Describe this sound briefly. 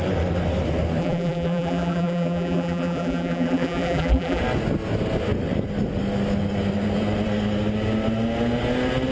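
Rotax-powered racing kart's engine heard onboard at full race pace. Its pitch climbs on the straights and drops sharply into corners several times, with other karts' engines close by.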